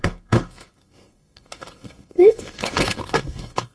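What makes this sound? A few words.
pencil packaging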